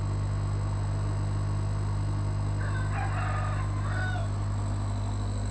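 Steady electric hum of the fish farm's aerator air-pump motors, which push oxygen into the discus tanks, with a thin high whine over it. About two and a half seconds in, a brief animal call, lasting under two seconds, rises over the hum.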